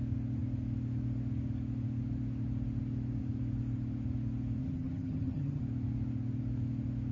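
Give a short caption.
Steady low electrical hum.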